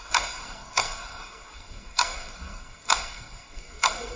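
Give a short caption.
Computer mouse clicking.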